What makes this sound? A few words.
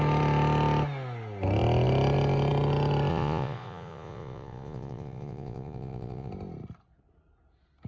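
brush cutter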